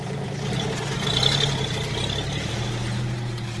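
Toyota FJ40 Land Cruiser's engine running at low speed as it pulls slowly away across grass, a steady low hum that swells slightly about one and a half seconds in.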